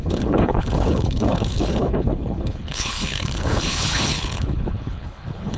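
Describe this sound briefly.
Fly reel's click-and-pawl ratchet running in four spells.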